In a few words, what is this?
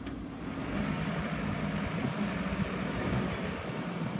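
dump truck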